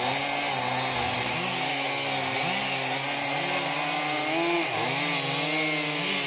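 Stihl MS 362 two-stroke chainsaw cutting through a log at full throttle. Its engine pitch repeatedly dips and recovers as the chain bites into the wood.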